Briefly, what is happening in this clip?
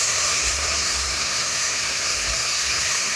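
Blended tomato sauce sizzling as it is poured into a hot pot of browned ground beef.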